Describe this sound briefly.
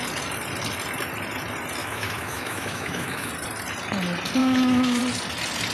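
Steady rain falling, an even hiss throughout.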